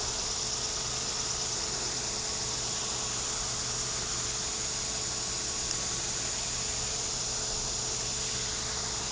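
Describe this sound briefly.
Steady outdoor ambience of insects trilling high and constant, over a low steady hum.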